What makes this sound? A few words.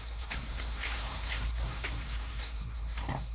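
insects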